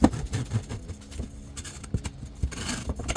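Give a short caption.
Steel EMT conduit tubes and black plastic brackets being handled and fitted together on a wooden workbench: scattered clicks, knocks and scrapes at uneven intervals.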